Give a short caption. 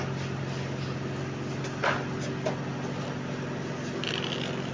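Irregular slaps and thumps of fists hitting a small plastic punching bag hung on a rope, mostly in the first two thirds, over a steady low hum.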